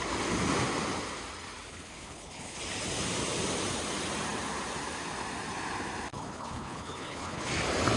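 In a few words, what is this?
surf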